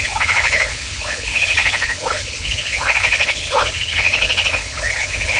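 Frogs calling from a reedy pond: a run of rapid, pulsed croaks, each about half a second long, repeating roughly once a second.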